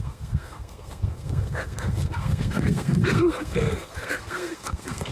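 A dog growling in rough play-fighting, with a few short whines, loudest a little past halfway.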